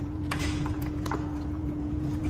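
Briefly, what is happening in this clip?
A few scattered light clicks and taps, about five, over a steady low hum.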